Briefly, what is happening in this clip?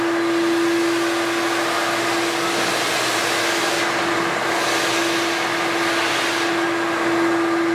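ProTeam ProGuard 20 wet/dry vacuum running steadily, a single pitched motor hum over rushing air, as its front-mount squeegee sucks stripping water off a vinyl tile floor.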